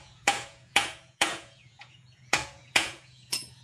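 Hammer striking metal on a Piaggio Ape engine to knock loose a tight bolt: seven sharp, ringing blows, about two a second, with a short pause about halfway.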